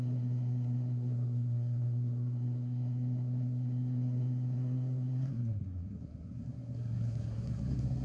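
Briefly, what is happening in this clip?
1976 Ford Torino's 351 Windsor V8 starting after a brief crank and running through true dual exhaust with Paradox Signature Series mufflers.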